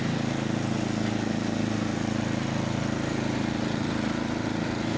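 Craftsman 10/29 snowblower's single-cylinder Tecumseh Snow King engine running steadily at an even speed.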